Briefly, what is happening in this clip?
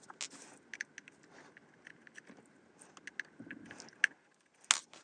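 Precision screwdriver turning the small Torx T6 screws out of a HomePod mini's logic board: faint scattered clicks and scrapes of the bit in the screw heads and of fingers on the plastic housing.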